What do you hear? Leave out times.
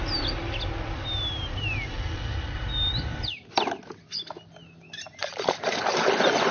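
A twin-engine jet airliner landing: a steady rush of engine and air noise.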